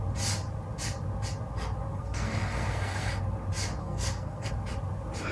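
Felt-tip marker drawn across paper in short repeated strokes, each a soft scratchy hiss, over a faint steady room hum.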